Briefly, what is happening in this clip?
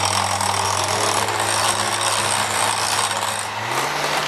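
Electric mixer running steadily, its beaters whirring through creamed butter, sugar and eggs as the eggs are beaten in.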